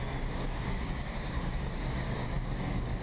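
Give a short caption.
Vertical wind tunnel airflow: a loud, steady rush of air up through the flight chamber, with a low rumble beneath, buffeting the microphone.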